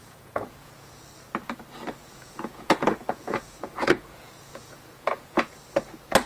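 Broken plastic wheels being pried and popped off the base of a Husky air compressor: a run of irregular sharp plastic clicks and snaps, the loudest about three, four and six seconds in.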